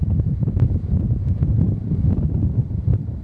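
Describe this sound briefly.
Wind buffeting the camcorder microphone.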